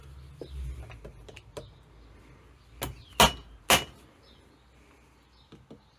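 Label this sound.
impact driver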